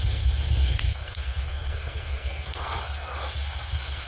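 Wood fire crackling over glowing embers with a soft hiss, three sharp pops about one, one and a half and nearly three seconds in. A low rumble eases after about a second.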